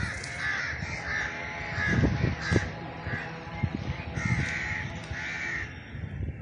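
Crows cawing over and over in short harsh calls, stopping near the end, over a low rumble with a few thumps.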